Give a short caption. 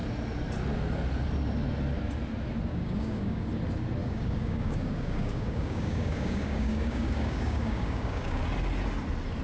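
Street traffic.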